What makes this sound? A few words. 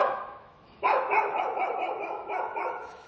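dog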